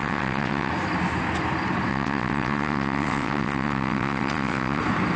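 JCB backhoe loader's diesel engine running steadily, a continuous low hum with no change in pitch.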